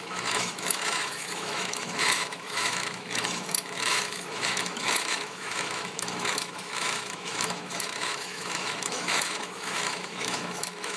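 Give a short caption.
Foley Belsaw SF1000 automatic saw sharpener running, its feed pawl indexing a circular saw blade tooth by tooth with a steady, rhythmic mechanical clatter.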